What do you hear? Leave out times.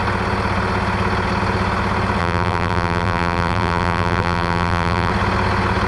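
Diesel train engine idling steadily.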